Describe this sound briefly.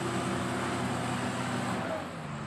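Diesel engines of a truck stuck in mud and a JCB backhoe loader revving hard, the pitch climbing in several surges with a steadier stretch between, as the machines strain to push the truck free.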